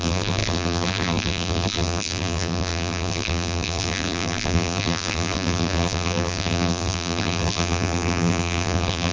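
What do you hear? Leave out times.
Skillet of cheeseburger macaroni and ground meat simmering on the stove: a steady faint sizzle with frequent small pops and crackles.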